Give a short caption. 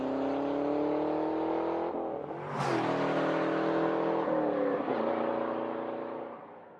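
Car engine accelerating hard, its pitch climbing and dropping back at each gear change.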